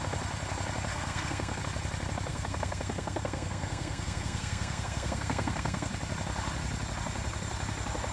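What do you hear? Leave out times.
RAF Boeing Chinook tandem-rotor helicopter hovering low and close by, its two rotors and twin turboshaft engines running at steady power. The sound is a continuous loud rotor noise with a rapid even beat and a steady high turbine whine over it.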